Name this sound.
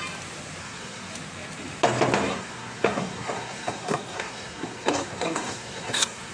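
alternator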